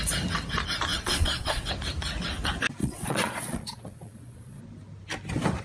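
A grey cat pawing at a cardboard box flap: short bouts of cardboard scraping and rustling. Before that, a rapid crackling patter of ticks.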